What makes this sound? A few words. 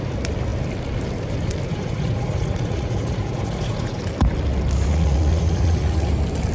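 pot lid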